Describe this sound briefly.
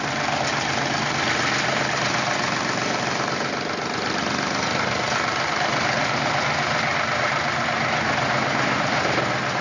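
3 hp single-phase blower-type chaff cutter running steadily under load as plant stalks are fed in, chopped and blown out of its chute. The noise is loud and continuous, with no pauses.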